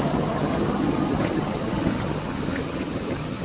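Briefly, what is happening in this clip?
A steady, high-pitched chorus of summer insects.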